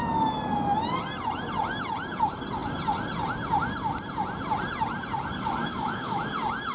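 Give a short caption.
Police car siren passing over road traffic: one slow wail rising and falling.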